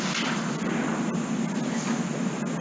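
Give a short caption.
Indoor room tone: a steady low hum.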